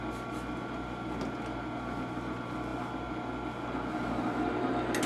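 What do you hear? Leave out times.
A metal lathe starts after a few knocks and runs with a steady whine from its gears while a three-quarter-inch drill bit is fed from the tailstock into the spinning aluminium workpiece.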